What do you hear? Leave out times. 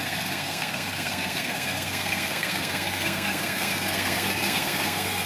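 Kubota rice combine harvester's diesel engine running steadily under load as the machine cuts and threshes rice, a deep engine hum overlaid with the clatter of the cutting and threshing machinery.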